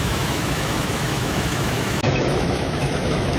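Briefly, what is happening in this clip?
Heavy hailstorm: hailstones and rain pelting down on water and pavement in a dense, steady hiss.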